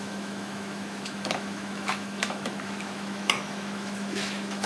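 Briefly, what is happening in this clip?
Metal ladle clinking and knocking against steel and aluminium cooking pots, in irregular clusters of sharp clicks, over a steady low hum from the kitchen's gas stove equipment.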